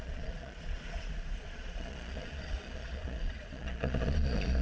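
Wind buffeting the microphone and water rushing along the hull of a J80 sailboat under way, a steady rumbling hiss that grows louder about four seconds in.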